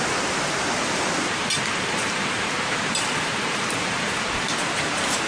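Metal spoons and forks clinking against ceramic plates as people eat: about six short clinks, the loudest about one and a half seconds in and again near the end, over a steady hiss.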